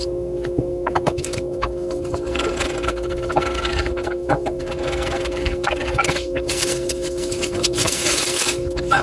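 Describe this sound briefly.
Kitchen prep sounds: scattered knocks, taps and clatters of utensils on a wooden cutting board and a tray.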